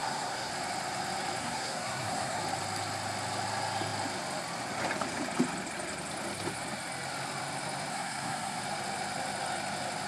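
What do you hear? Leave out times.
Land Rover Series engine running steadily at low revs as the truck crawls slowly over mud and rocks.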